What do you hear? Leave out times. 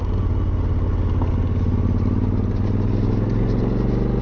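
Motorcycle engine running at a steady cruise, its note holding level with a slight slow rise in pitch, over the crunch and rattle of tyres on a gravel road.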